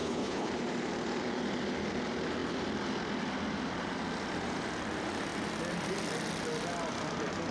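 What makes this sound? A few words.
go-kart engine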